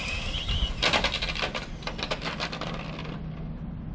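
Electric motor of a Team Associated DR10M RC drag car whining and rising in pitch as it accelerates at full throttle, cutting off about a second in. It is followed by about two and a half seconds of rapid clattering clicks.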